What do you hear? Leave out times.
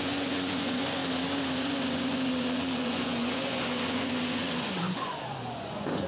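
Turbocharged diesel pulling truck at full throttle under load, dragging the pulling sled.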